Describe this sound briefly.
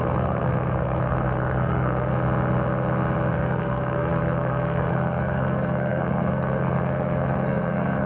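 Two-stroke Rotax 503 engine and propeller of an Excalibur light aircraft in level flight, running at a steady cruise power as a loud, even drone.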